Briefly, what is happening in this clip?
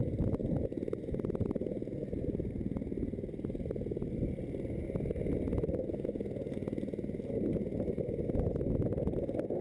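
Wind buffeting the microphone of a handheld action camera: a loud, uneven low rumble, with knocks from the camera being handled.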